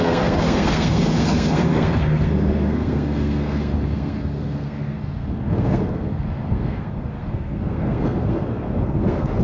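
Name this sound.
propeller aircraft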